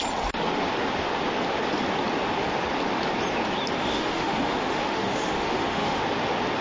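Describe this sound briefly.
Steady rush of a flowing river.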